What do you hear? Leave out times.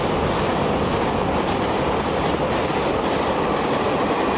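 LHB passenger coaches rolling steadily past on the rails as the train pulls out.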